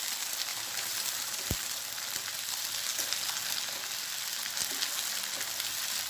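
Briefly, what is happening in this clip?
Cut string beans and okra frying in hot oil in a steel wok.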